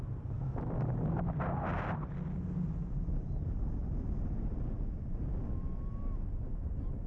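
Airflow buffeting the camera microphone in tandem paragliding flight: a steady low wind rumble, with a louder, hissier rush about half a second in that lasts a second or so.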